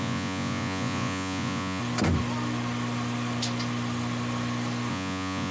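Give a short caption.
A machine's steady, even hum.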